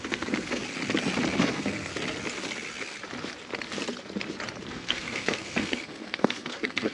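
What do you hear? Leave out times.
Mountain bike rolling fast down a rough, rocky dirt trail: tyres crunching over rocks and dirt, with continuous rattling and frequent sharp knocks from the bike's chain, frame and suspension.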